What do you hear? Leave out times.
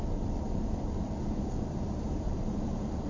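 Steady engine and road noise of a moving car, heard from inside the cabin, with a low hum and no sudden changes.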